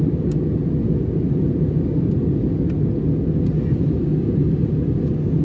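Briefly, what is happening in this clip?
Steady low rumble of airliner cabin noise in cruise, engines and airflow heard from a window seat inside the cabin, with a few faint ticks over it.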